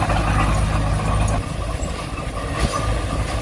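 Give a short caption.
Bulldozer diesel engine running steadily.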